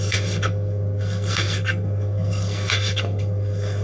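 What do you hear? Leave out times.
Kitchen knife cutting peeled zucchini into sticks.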